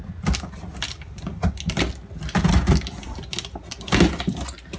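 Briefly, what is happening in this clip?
A cardboard shipping box is opened by hand: packing tape is cut and pulled off, the flaps are pushed open, and crumpled newspaper packing is rummaged. It comes as irregular rips, scrapes and clicks, with a few longer tearing stretches.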